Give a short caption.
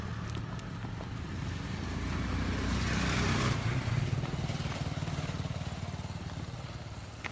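Motor scooter engine passing on the road.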